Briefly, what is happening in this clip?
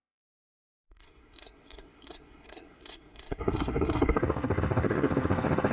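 A cricket chirping.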